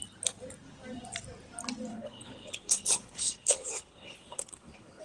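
Close-up eating sounds: wet chewing and lip smacks, with the squish of fingers mixing rice into curry gravy. A cluster of sharp smacks comes about three seconds in.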